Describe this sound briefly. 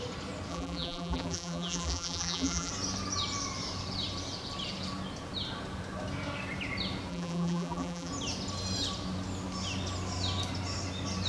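Many birds chirping and calling at once, a dense chatter of short, quick notes, over a steady low hum.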